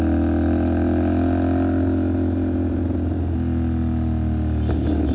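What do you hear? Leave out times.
CFMOTO 450SR parallel-twin motorcycle engine riding through the gears. Its note rises and falls with the throttle and steps at gear changes.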